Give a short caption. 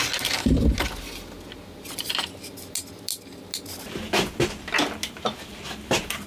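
Small metal panel-mount buttons, nuts and connectors being handled and fitted into a drilled plastic panel: scattered clicks and clinks of metal parts against plastic and the bench.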